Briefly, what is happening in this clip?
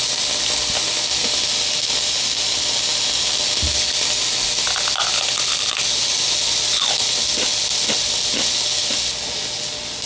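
Slices of meat sizzling on a round tabletop Korean barbecue grill pan: a steady hiss, with a few light clicks here and there.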